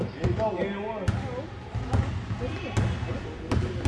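A basketball being dribbled on a gym floor: a string of sharp, unevenly spaced bounces. Voices chatter in the hall underneath.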